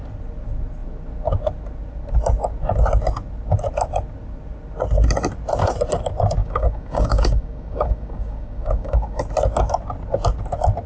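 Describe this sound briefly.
Typing on a computer keyboard.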